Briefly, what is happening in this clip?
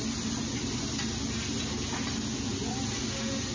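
Chicken and steak sizzling steadily on a hibachi flat-top griddle, with a few light clicks of the chef's metal spatula against the steel, over a steady low hum.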